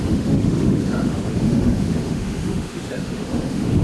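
Wind buffeting the microphone: a loud, uneven low rumble, with men's voices faint underneath. It drops away abruptly near the end.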